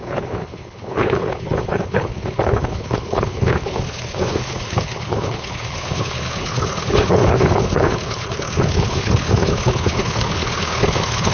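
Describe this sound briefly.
Ferguson TEF20's four-cylinder diesel engine running steadily under load as the tractor pulls a plough, growing louder as it comes alongside.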